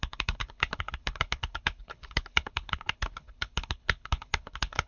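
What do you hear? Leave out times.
Stock Mistel MD600 split Alice-layout mechanical keyboard with Gateron Silver linear switches and OEM-profile ABS keycaps, typed on continuously.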